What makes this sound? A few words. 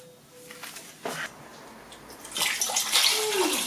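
pouring liquid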